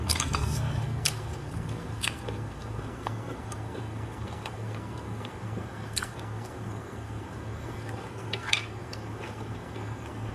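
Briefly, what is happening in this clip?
Close-up chewing and mouth sounds of a person eating sea snails, with scattered sharp clicks, over a steady low hum.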